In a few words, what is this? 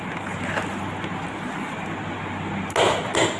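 batter mixing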